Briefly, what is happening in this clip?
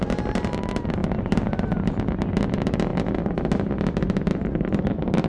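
Space Shuttle Discovery's solid rocket boosters and three main engines firing during launch: a loud, continuous low rumble full of dense crackle.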